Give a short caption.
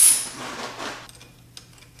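Ratchet and metal hand tools clicking and clinking against engine parts.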